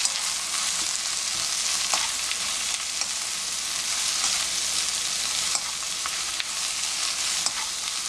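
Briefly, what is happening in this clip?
Green onion sizzling in oil in a nonstick wok, stirred with a wooden spatula that taps against the pan many times.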